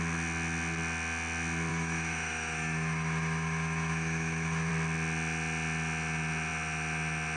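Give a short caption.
HobbyZone Super Cub RC plane's electric motor and propeller, heard from the camera mounted on the plane in flight.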